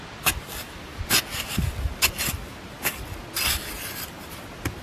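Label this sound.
hand spade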